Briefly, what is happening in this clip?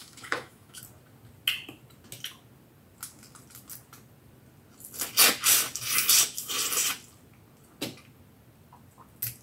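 Close-up eating of boiled seafood: shells cracked and peeled by hand, with chewing.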